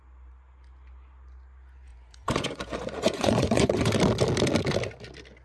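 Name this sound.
toy cars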